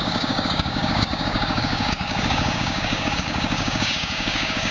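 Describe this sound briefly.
Large table-mounted circular saw, belt-driven by a stationary diesel engine, ripping a log lengthwise: the engine runs steadily under the continuous hissing noise of the blade cutting wood.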